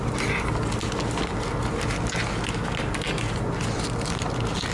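Plastic sticker packets crinkling and rustling as hands leaf through a stack of them, with many irregular small crackles and clicks.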